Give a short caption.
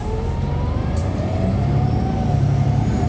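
The DAF PR228S diesel engine of a Van Hool AG300 articulated bus, heard from inside the cabin.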